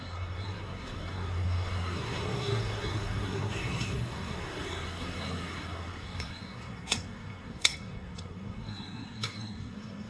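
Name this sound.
cutlery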